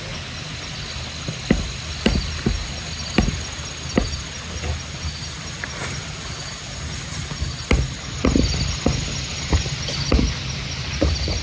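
Woodland quiet with a faint steady insect chorus, broken by a dozen or so sharp snaps and knocks at irregular intervals, loudest in the middle of the stretch.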